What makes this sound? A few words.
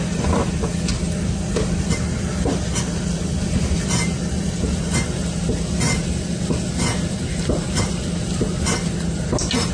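knife chopping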